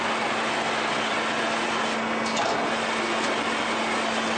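Steady running noise of a steel-panel roll-forming line with a constant drive-motor hum, as a finished corrugated panel is carried off the line after cut-off; a couple of faint clicks about halfway through.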